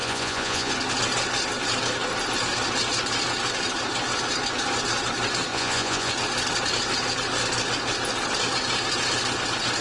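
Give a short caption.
Motor-driven meat grinder running steadily with a constant mechanical hum while raw pork is pushed through it and ground fine.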